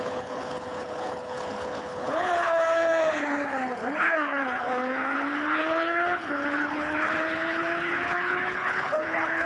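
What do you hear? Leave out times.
Drag racing cars' engines idling at the starting line.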